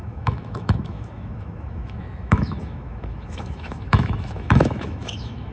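Basketball bouncing on an asphalt court: a handful of sharp, unevenly spaced bounces as a player dribbles and drives to the hoop.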